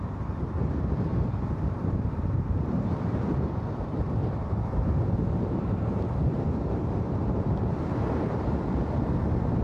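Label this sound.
motorcycle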